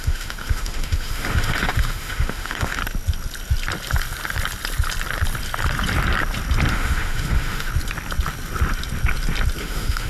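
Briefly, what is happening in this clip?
Lapierre mountain bike ridden over rough, wet ground, heard from a camera mounted on its frame: a constant low rumble from the tyres and frame, broken by irregular knocks and rattles as the bike hits bumps.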